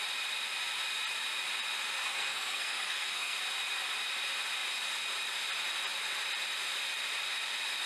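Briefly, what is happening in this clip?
F-22 Raptor's twin F119 turbofan engines running steadily: a high turbine whine over a rushing noise.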